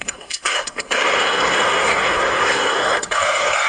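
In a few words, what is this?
drill press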